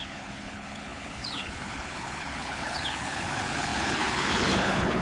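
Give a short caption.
A road vehicle passing on the nearby road.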